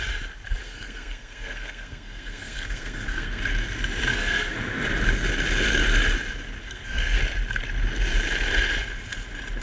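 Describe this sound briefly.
Snowboard sliding and scraping over packed, groomed snow in swelling surges as the rider carves turns, with wind rumbling on the camera microphone.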